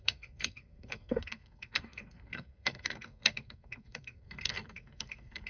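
Small metal emergency key clicking and scraping against the slot of a 2011 Nissan Armada's twist-knob ignition as it is worked into place: a run of irregular sharp clicks and taps.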